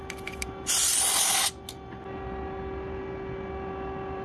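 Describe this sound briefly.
Milling machine running with a steady hum.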